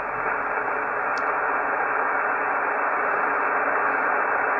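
Steady hiss of shortwave band noise from a web SDR receiver in upper-sideband mode on the 20-metre band, heard between transmissions with no station coming through, the hiss held inside the receiver's narrow voice passband and slowly growing louder.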